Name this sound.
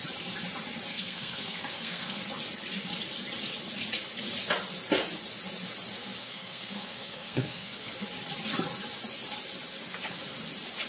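water tap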